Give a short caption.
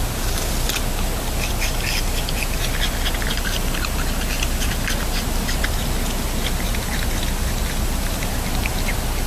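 Raccoon eating an apple.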